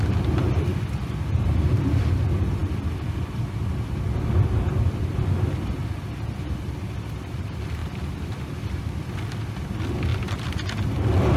Old window gusty wind
A recording of wind and rain at an old window. The wind is gusty and is whistling through the gaps. Could create a a great creepy background atmosphere.
spooky-atmosphere, old-window, wind, windy, creepy-vibe, winter, gust, whistling-wind, weather, gusts, cold, isolated, gale, bleak, storm